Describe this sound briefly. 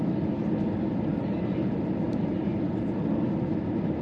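Cabin noise of an Airbus A319 descending to land: a steady, even drone of engines and rushing air.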